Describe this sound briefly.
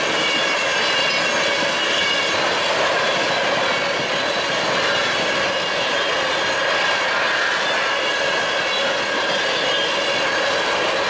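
Empty taconite hopper cars of a freight train rolling past at about 50 mph: a steady, loud rush of steel wheels on rail, with a wavering high ringing from the wheels above it.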